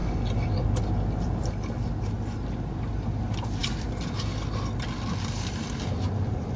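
Steady low hum inside a car, with scattered crinkles and rustles of a paper sandwich wrapper being handled.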